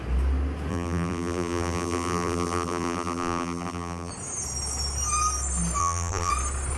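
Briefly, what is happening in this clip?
Heil automated side-loader garbage trucks at work: the diesel engine runs and revs up and down several times as the hydraulic arm lifts and dumps curbside carts.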